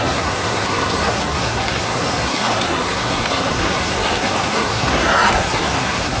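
Outdoor ambience at a shallow pond where wading birds are feeding: a steady faint hiss with many scattered small ticks, and two short calls, one about five seconds in and one near the end.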